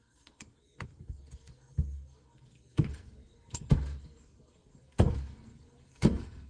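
A dirt-bike brake caliper and a hand tool knocking against a wooden workbench while the caliper is worked loose: about seven sharp knocks, roughly a second apart, each with a short metallic ring, the loudest in the second half.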